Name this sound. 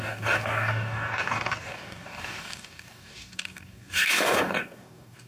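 shovel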